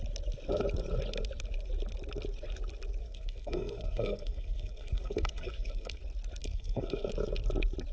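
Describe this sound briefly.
Underwater ambience.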